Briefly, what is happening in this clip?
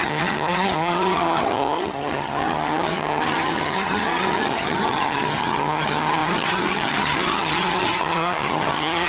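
Several large-scale RC off-road buggies with small two-stroke petrol engines revving up and down as they race. Their overlapping whines rise and fall constantly.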